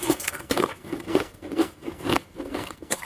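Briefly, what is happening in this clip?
Soft shaved ice crunching, squeezed by hand into balls and bitten: a dense, continuous crackle of many small sharp crunches.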